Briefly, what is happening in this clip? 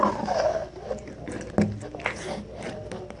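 Slime squelching as it is pushed down into a clear plastic cup. Scattered small clicks and crinkles follow as the plastic container is handled.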